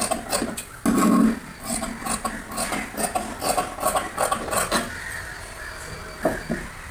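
Tailoring scissors cutting thin cotton fabric: a faint run of short snips for about five seconds, thinning to a few scattered ones. A crow caws once about a second in.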